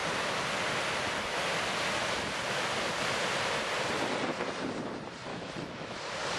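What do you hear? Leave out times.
Surf breaking on a rocky shore, with wind buffeting the microphone; the wash swells and eases in long surges.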